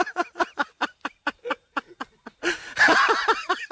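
A person laughing hard in quick, rapid bursts, with a louder outburst about three seconds in.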